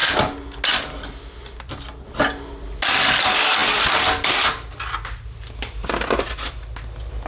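Cordless impact driver hammering the clutch retaining bolt off a small engine's crankshaft: a few short bursts near the start, then one longer rattling run of nearly two seconds around the middle.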